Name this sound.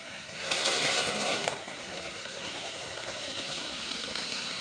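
toy train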